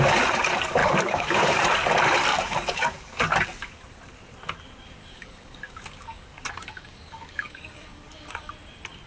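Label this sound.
water splash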